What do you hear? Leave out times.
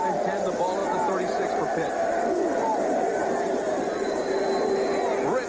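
Stadium crowd cheering and shouting, many voices at once.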